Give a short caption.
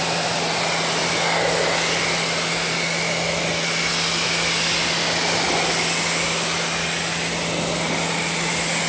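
Pressure washer running with a steady motor hum, its spray hissing against a car's paint and panels. The splash swells and fades as the wand is moved across the bodywork.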